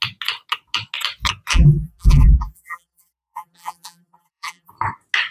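Stone pestle pounding in a granite mortar: a quick run of sharp stone-on-stone clacks, with two heavy low thuds about one and a half seconds in, then sparser, lighter knocks of the pestle and a spoon against the mortar.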